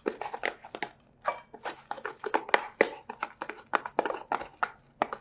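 Soaked brown rice being scraped out of a plastic container with a plastic rice paddle and dropping into a rice cooker's inner pot: an irregular run of light clicks and scrapes, several a second.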